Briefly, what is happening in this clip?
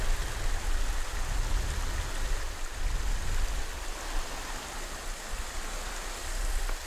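Creek and waterfall water rushing in a steady hiss, with a deep rumble underneath.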